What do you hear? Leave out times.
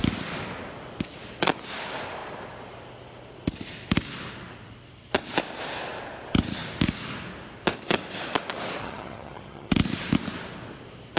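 Aerial fireworks display: after a short lull, a rapid barrage of shell bursts, dozens of sharp bangs in quick succession, each trailing off in rumble and echo.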